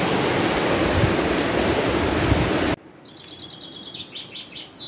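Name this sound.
stream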